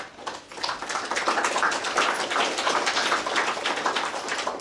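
Audience clapping, building up about half a second in and dying away near the end.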